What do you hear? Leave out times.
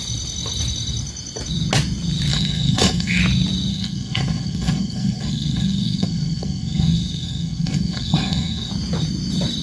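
Steady chorus of night insects chirping, one voice pulsing in an even rhythm.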